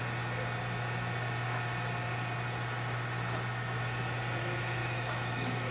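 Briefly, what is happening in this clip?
Blommer melting tank's 15 hp electric motor drive running its sweep agitator: a loud, steady hum with a strong low drone and a cluster of steady higher tones above it.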